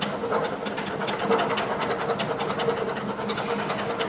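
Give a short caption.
Plane iron in a honing guide rubbed back and forth on an MDF strop charged with 3.5 micron diamond paste: a fast run of faint, soft scraping strokes, polishing the edge toward a mirror finish.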